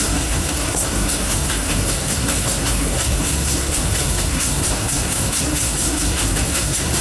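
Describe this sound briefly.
Felt-tip marker scratching on paper in quick, repeated colouring strokes, over a faint steady hum.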